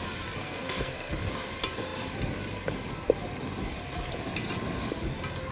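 Chopped yellow onion sizzling in oil in an aluminium pot, being browned, while a wooden spatula stirs it with small scrapes and taps against the pot. One sharper knock about three seconds in.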